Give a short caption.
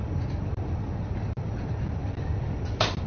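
Steady low background rumble.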